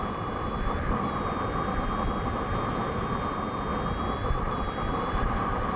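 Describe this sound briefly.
Airflow rushing over the camera microphone of a paraglider in flight, a steady noise with a faint high whistle coming and going.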